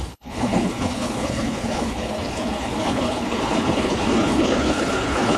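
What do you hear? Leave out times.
Passenger train running along the track: a steady rumble of wheels on rail with occasional clicks of rail joints.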